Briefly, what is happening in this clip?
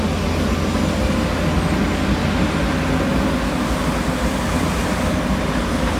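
Work train's diesel engine running steadily with a low hum.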